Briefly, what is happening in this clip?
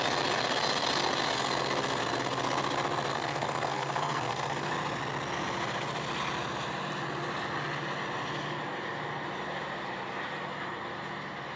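Metra commuter train passing close by: steady rumble and clatter of steel wheels on the rails under bilevel gallery cars, with the low drone of an EMD F40PH diesel locomotive.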